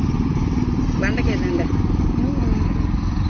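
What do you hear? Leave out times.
A steady low rumble runs throughout, with brief faint voices now and then.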